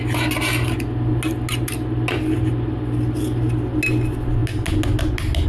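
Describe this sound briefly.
Two metal spatulas chopping, tapping and scraping frozen ice cream on a steel cold plate and against a square metal mould. They make a quick, irregular run of sharp metallic clicks and scrapes over a steady low hum.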